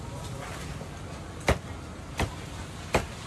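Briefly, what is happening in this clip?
Broad knife chopping down through a thick apam balik pancake onto a wooden cutting board.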